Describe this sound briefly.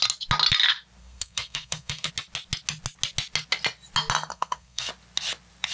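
Plastic model-kit build sounds. For the first part there are crackly rustling and tearing sounds.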